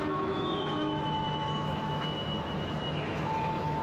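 A train at a station platform: a short horn sound just after the start, then long steady high-pitched squeals over a steady low hum.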